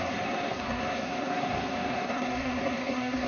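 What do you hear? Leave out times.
Small metalworking lathe running at a steady speed.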